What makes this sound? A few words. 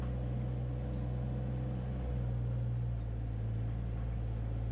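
loader engine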